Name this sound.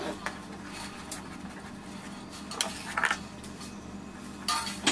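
cake spatula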